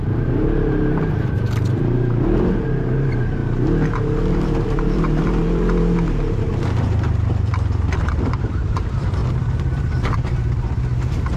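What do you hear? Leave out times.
Off-road vehicle engine under constant throttle changes on a tight trail. Its pitch rises and falls again and again as it accelerates and backs off, with scattered knocks and rattles over rough ground.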